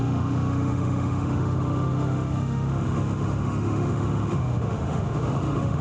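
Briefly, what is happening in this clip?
A motorcycle engine running steadily on the move, with wind and road noise.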